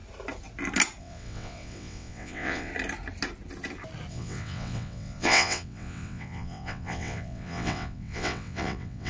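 Irregular metallic clinks and short scrapes as steel clamps and wedges are handled at the steel flask of a sand-casting mold, the loudest clink just under five and a half seconds in and another about half a second in.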